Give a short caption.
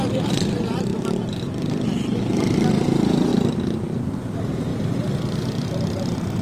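Busy street ambience: motorcycle and auto-rickshaw engines passing, occasional vehicle horn toots, and people chatting in the background.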